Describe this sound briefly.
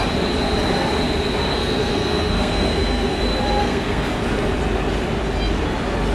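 Violin and double bass bowed in a free, noisy improvisation.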